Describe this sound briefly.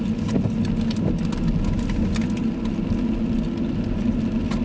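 Car engine and tyres on a wet road, heard from inside the cabin.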